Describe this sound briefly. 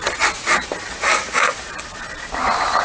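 A person breathing hard close to the microphone in short gusts, with a few rubbing and clicking handling noises.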